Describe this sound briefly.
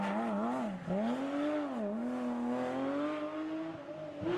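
Porsche 911 GT3 rally cars' flat-six engines revving hard, the pitch climbing and dropping again and again through upshifts and braking downshifts as several cars pass in turn.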